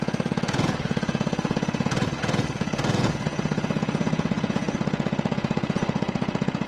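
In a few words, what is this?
motorcycle engine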